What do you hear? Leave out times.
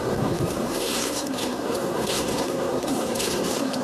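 Irregular rustles, clicks and clinks of spray-paint work: crumpled paper dabbed onto the wet paint and metal spray cans handled.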